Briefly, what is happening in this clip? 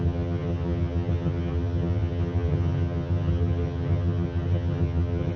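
Fire engine idling: a steady low drone that holds the same pitch throughout.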